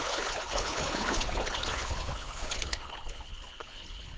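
Wind rumbling on the action camera's microphone, over a small stream running.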